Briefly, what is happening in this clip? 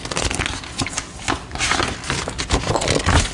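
Paper being handled, with irregular rustles and small crackles.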